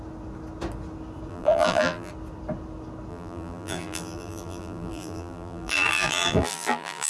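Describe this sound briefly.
Hard objects knocking and clinking in about five short clusters, over a faint steady hum.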